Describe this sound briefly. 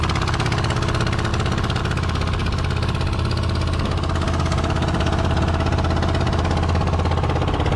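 A fishing boat's engine running steadily as the boat moves under way.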